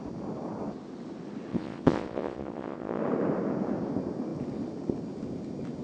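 Fireworks going off: a sharp bang about one and a half seconds in, the loudest, with a few smaller bangs around it, and a rolling noise that swells and fades over the following couple of seconds.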